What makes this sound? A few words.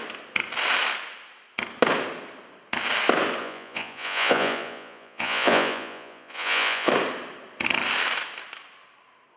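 fireworks cake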